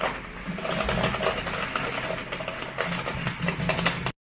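Laptop keyboard keys pressed rapidly with the fingers of both hands: a quick, uneven stream of plastic key clicks over a low steady hum. It cuts off suddenly near the end.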